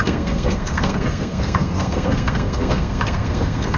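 Pedal swan boat being pedalled hard: a steady low rumble from the pedal drive and churning water, with a regular click about twice a second from the pedalling mechanism.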